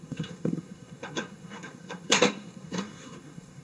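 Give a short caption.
Irregular clicks and light metallic knocks from working the door and burner of a small diesel cabin heater while lighting it with a long-nosed lighter.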